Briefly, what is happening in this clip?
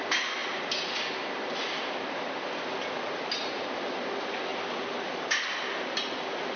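Steady loud noise of foundry machinery in a metal-casting shop, with about half a dozen sharp metallic clinks and knocks from steel tools striking the ingot moulds.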